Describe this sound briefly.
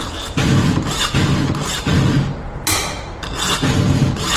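A hand file drawn across the cutters of a chainsaw chain to sharpen it.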